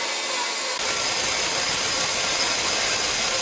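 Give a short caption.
Woodworking power machinery running steadily on hardwood, with a high hiss.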